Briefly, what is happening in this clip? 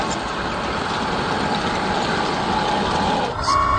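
Machine noise: a steady whine comes and goes, and for most of the stretch is overlaid by a dense clattering noise with sharp clicks. The level changes abruptly a few times.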